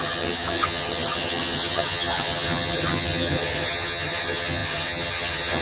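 Water running steadily, a continuous rushing hiss heaviest in the high range, with a few faint small knocks underneath.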